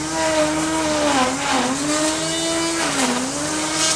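Lawn trimmer motor starting up and running at speed, a steady whine with two brief dips in pitch as the throttle eases.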